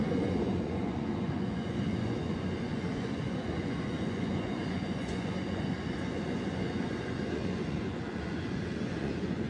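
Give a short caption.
Intermodal container freight train rolling past at close range: a steady rumble of wheels on rail with thin, high squealing tones from the wheels.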